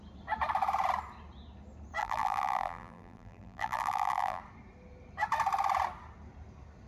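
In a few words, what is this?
sandhill crane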